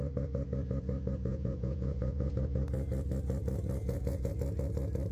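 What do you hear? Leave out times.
Modified sports car's engine idling as the car rolls slowly. The exhaust gives a loud, steady note with a rapid, even pulsing and no revving.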